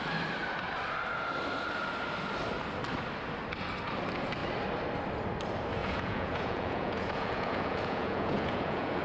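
Hockey skates scraping and carving on rink ice, a steady rushing noise, with a few sharp knocks of sticks and pucks.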